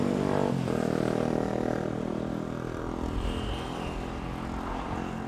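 A motorbike passing close by on the road, its engine note dropping in pitch as it goes past about half a second in, then fading away. Low wind rumble on the microphone and road traffic run underneath.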